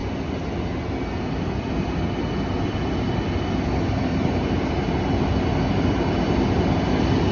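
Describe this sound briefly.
Siemens SC-44 Charger diesel-electric locomotive standing at the platform with its engine running: a steady, low diesel drone that grows gradually louder.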